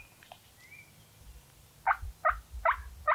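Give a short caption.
Wild turkey calling.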